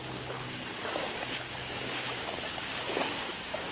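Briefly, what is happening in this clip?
Feet wading and splashing through shallow, muddy creek water, with wind buffeting the microphone.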